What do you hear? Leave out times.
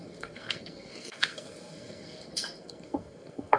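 Close-up eating of a sauced seafood boil: wet chewing and squishing, with scattered sharp clicks and taps.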